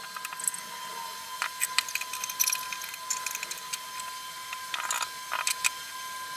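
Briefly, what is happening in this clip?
Light clicks and taps of wooden dowels and pliers being handled against plywood panels, scattered irregularly, over a steady high tone.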